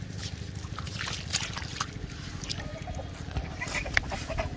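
Shallow floodwater sloshing and splashing over grass as a fish is pinned with a many-pronged spear and grabbed by hand, with scattered sharp splashes and clicks over a low steady rumble.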